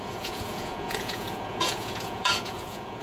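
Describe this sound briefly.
A kitchen utensil knocking against a pot of drained boiled potatoes as they are mashed.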